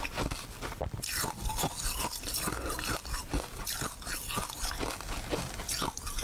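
Crunching and chewing ice with basil seeds in it: a dense run of crisp crunches that cuts off suddenly near the end.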